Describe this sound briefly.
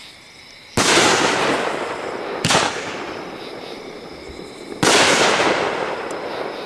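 A 500-gram Megabanger 'American Muscle' firework cake firing.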